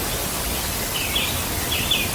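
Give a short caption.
Steady background hiss and low rumble, with many short, high chirps scattered throughout.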